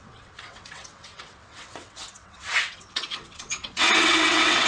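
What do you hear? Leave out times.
Tools clattering on a metal mower frame.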